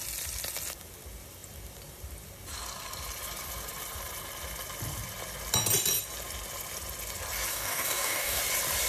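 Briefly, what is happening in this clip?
Sliced onions and green chilies sizzling as they fry in hot oil in an aluminium pressure cooker, a steady hiss that grows louder and quieter in turns.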